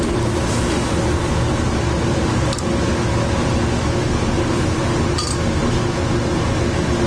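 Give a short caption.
Restaurant kitchen ambience: a loud, steady rumble and hum of kitchen machinery, with a few short clinks of metal tongs and earthenware bowls scattered through it.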